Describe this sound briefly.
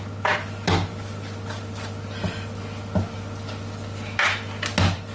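Scone dough being kneaded by hand and knocked down onto a floured kitchen worktop: about eight irregular dull thuds.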